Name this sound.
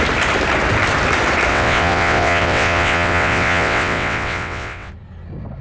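crowd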